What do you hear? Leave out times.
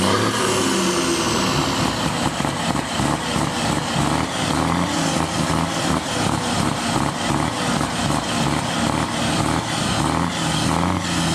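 Diesel engines of tuned semi-trucks revving through loud exhaust pipes, their pitch rising and falling in repeated revs.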